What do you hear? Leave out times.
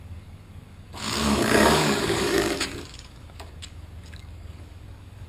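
Electric fillet knife motor buzzing in separate runs as it cuts catfish fillets.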